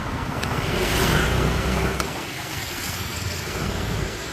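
Road traffic noise with a heavy low rumble that swells about a second in and eases after about two seconds.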